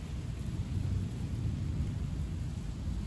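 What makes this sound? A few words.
thunderstorm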